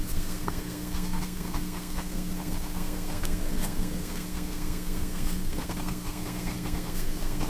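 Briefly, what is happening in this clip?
TWSBI Diamond 580 fountain pen with a steel medium nib writing on paper: light scratching of the nib as a line of handwriting is put down. A steady low hum runs underneath.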